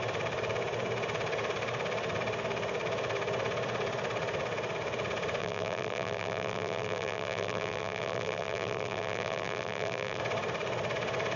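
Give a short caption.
8mm film projector running: a steady mechanical whirr at an even level, unchanged across the cuts in the picture.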